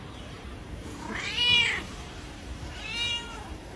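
Calico cat meowing three times, each meow about half a second long and rising then falling in pitch, spaced a second and a half to two seconds apart.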